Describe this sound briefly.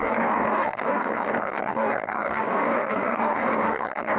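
Steady rattling vibration and wind rush picked up by a handlebar-mounted action camera on a bicycle riding along a cracked asphalt path.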